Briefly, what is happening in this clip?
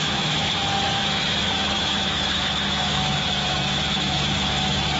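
County 754 forestry tractor's diesel engine running steadily under way, heard loud from the driver's seat, with a steady high whine over it.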